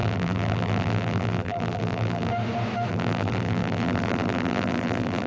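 A full gate of MX2 motocross bikes revving hard together behind the start gate, then launching off the line in a massed rising engine noise near the end.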